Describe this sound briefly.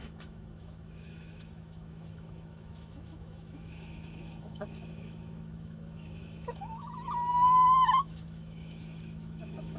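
Hens calling: four separate drawn-out calls.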